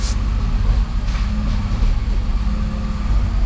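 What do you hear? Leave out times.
Diesel engine of a Dennis Eagle Elite 6 refuse lorry running steadily, heard from inside the cab.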